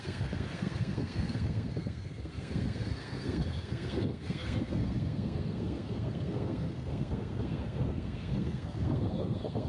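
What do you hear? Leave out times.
Motorcycle riding along a road: a steady low rumble of wind buffeting the microphone and the engine running.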